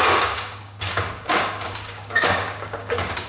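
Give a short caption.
Sheet-metal wiring cover of a 4-foot tube-light fixture being pushed and snapped back into place: a string of about a dozen sharp clunks and snaps.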